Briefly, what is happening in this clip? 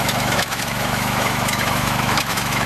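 Kubota RJN55 walk-behind reaper binder running steadily while it cuts and ties rice at its low reaping speed: a small engine hum under a busy mechanical rattle with frequent small knocks.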